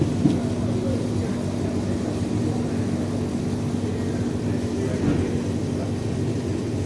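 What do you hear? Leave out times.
Steady mechanical hum made of a few held tones, from shop cooling equipment such as refrigerated display cabinets or air conditioning.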